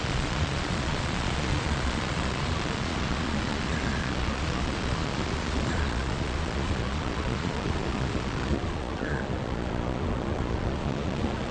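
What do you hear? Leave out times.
Lower Reid Falls pouring over rock into a rushing, boulder-strewn mountain creek: a loud, steady rush of water that holds at the same level throughout.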